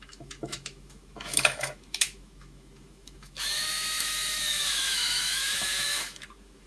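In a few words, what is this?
cordless drill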